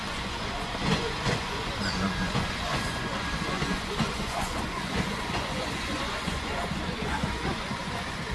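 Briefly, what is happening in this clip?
Electric passenger train running past a station platform, a steady rumble with people's voices around it.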